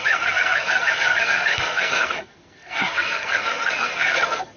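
Spinning reel being cranked fast to reel in a hooked fish: a rapid, even whirring pulse of about six beats a second. It stops for about half a second around two and a half seconds in and again near the end.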